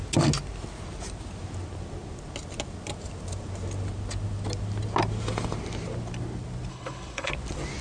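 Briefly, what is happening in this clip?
A rusted, seized heatsink nut and screw being worked with pliers and a screwdriver on a ZX Spectrum circuit board.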